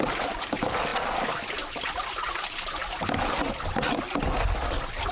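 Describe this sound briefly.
Water running steadily from a pipe spout into plastic buckets, with splashing as a mixture is worked by hand in a plastic basin.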